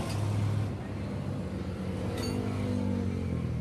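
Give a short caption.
Motor-vehicle engine noise over a steady low hum.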